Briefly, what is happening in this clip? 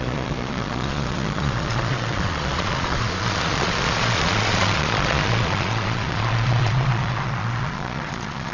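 Toyota Land Cruiser Troopcarrier driving, with a steady engine hum under road and tyre noise.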